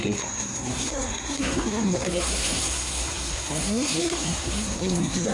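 Indistinct voices of several people talking, untranscribed, over a steady thin high-pitched whine and a low rumble.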